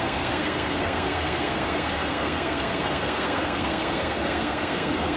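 Freight train of open-top bogie wagons rolling past: a steady rumble of wheels on rail.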